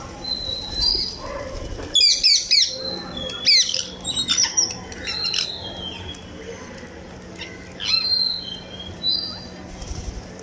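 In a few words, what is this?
parakeet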